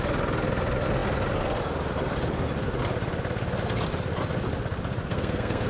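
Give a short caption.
Go-kart engine running steadily under way, with tyre and track noise, heard from on board the kart.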